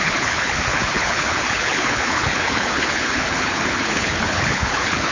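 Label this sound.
rushing water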